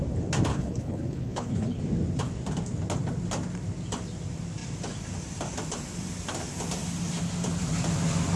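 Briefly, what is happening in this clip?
Rain falling during a thunderstorm.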